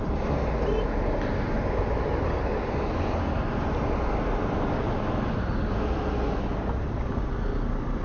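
A motorcycle ride in traffic: the engine runs under a steady rumble of road and wind noise, with other vehicles around.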